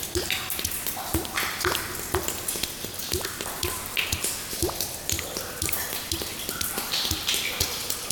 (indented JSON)
{
  "title": "Rumelange, Luxembourg - Hutberg mine fountains",
  "date": "2015-05-23 10:10:00",
  "description": "A walk inside the fountains of the Hutberg underground abandoned mine.",
  "latitude": "49.47",
  "longitude": "6.02",
  "altitude": "400",
  "timezone": "Europe/Luxembourg"
}